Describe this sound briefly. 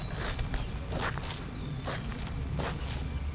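Footsteps on gritty, sandy ground, irregular and light, over a steady low wind rumble on the microphone.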